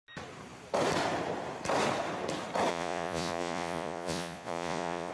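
Raccoon Fireworks 'Breakthrough' 200-gram consumer fireworks cake firing a rapid volley of shots. A sharp bang comes roughly every second, each with a short fading tail, starting about half a second in after a brief silent gap.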